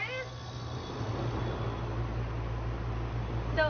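Central air conditioner's outdoor condenser unit running just after start-up: a steady low hum from the compressor with the condenser fan's rushing air noise building over the first second. The unit is running again on its newly replaced capacitor, the part that had failed.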